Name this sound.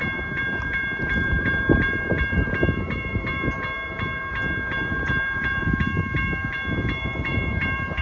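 train horn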